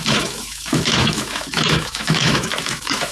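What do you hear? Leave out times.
Chimney sweep's rods and brush being worked up a blocked flue, scraping and knocking inside the chimney, with twigs and debris clattering down into the fireplace in irregular bursts.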